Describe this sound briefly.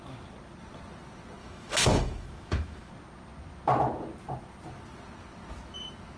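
A golf club striking a ball off the hitting mat of an indoor simulator.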